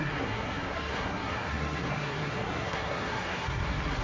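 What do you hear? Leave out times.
A street scuffle.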